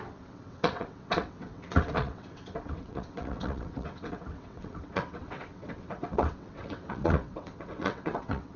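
Irregular clicks and knocks of metal hardware against a steel TV wall-mount bracket as a bolt and washer are fitted and the bolt is started by hand.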